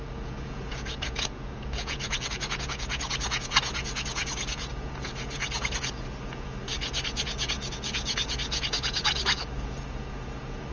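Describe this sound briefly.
Hand file rasping across a resin 3D print in bursts of quick strokes with short pauses, smoothing off support marks and surface imperfections.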